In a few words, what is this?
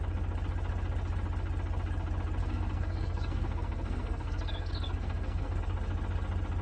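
tractor engine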